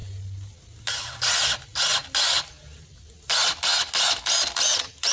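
Cordless drill driving screws into wooden boards: the motor runs steadily for about a second, then comes in short bursts, four and then six, each a fraction of a second, as the screws are driven home.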